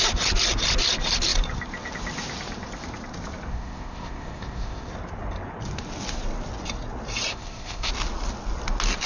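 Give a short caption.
Curved hand pruning saw cutting small Douglas fir limbs in quick back-and-forth strokes, in four bursts of sawing with pauses between.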